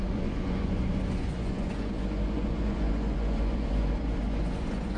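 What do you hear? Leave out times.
Scania N230UD double-decker bus's five-cylinder engine and ZF automatic gearbox running under way, heard inside the upper deck. The engine note rises and falls several times as the bus drives.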